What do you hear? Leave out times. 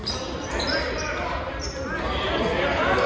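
Basketball game in a large gym: a ball bouncing repeatedly on the court, under voices calling out from players and spectators.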